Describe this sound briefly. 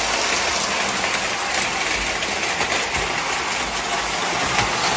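Lionel toy steam locomotive and train running on three-rail track.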